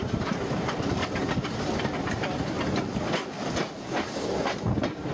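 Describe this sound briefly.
Peckett 0-6-0 industrial steam locomotive running under steam, heard from beside its cab: a dense, rapid rattle of exhaust beats and wheels on the rails.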